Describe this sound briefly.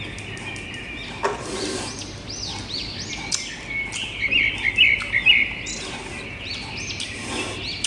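Chewing of crisp, sour Indian mango slices heard close up.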